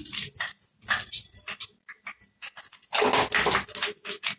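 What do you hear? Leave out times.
A metal spoon clinks lightly against a non-stick pot as ghee goes into hot mustard oil with whole spices.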